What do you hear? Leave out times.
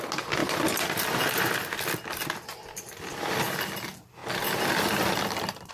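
Dry cat kibble poured from a plastic pouch, rattling and clinking into a ceramic bowl in a dense patter of small hits.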